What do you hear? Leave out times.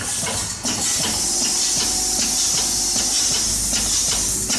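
Hardware-parts counting and packing machine running, its vibratory bowl feeder shaking small metal nuts and washers: a steady hum under a constant hiss and dense rattling.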